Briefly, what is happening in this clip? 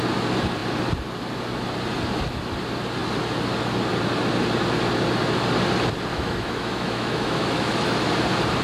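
Boat under way: the rush of the wake and wind buffeting the microphone over a steady low engine hum, with a few sudden drops in loudness.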